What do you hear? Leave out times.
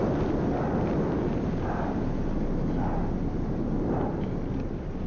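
Strong wind buffeting the camera microphone on an open snow face: a loud, steady, low rumble.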